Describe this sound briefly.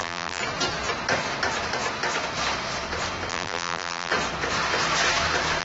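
Ratcheting 9/16 socket wrench clicking in quick runs as 3/8 bolts are tightened to fix a light-fixture arm to a metal pole, with a few sharper metal knocks among the clicks.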